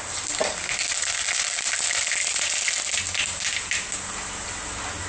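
Whole spice seeds crackling and sizzling in hot mustard oil in an aluminium kadai. The popping is thick for a couple of seconds, then thins out and stops about four seconds in.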